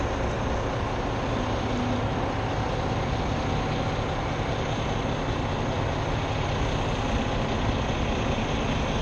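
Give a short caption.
Freightliner Cascadia semi truck pulling a trailer slowly, its diesel engine running with steady road and wind noise on a microphone mounted outside the cab.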